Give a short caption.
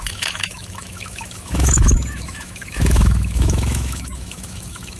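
Water trickling steadily into a shallow rocky bird pond.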